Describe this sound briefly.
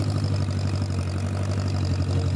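Old Case tractor's engine running steadily under way.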